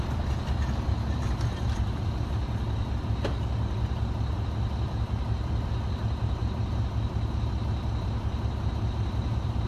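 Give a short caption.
Mack MR garbage truck's diesel engine idling steadily.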